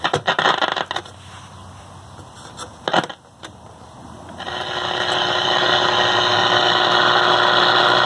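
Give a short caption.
Static, hiss and crackle from a 1950 Zenith Trans-Oceanic G500 tube shortwave receiver as it is tuned between stations, with no programme coming through.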